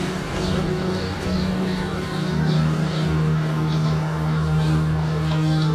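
Small birds chirping again and again, two or three calls a second, over a low steady drone that drops to a lower pitch about halfway through.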